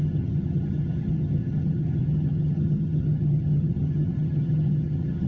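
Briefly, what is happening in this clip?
Boeing 747 jet engines heard from inside the passenger cabin during the climb after takeoff.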